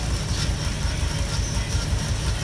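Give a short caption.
Fixed-gear bicycle spinning on indoor rollers: the tyre and roller drums running with a steady low rumble, pulsing quickly and evenly as the rider pedals.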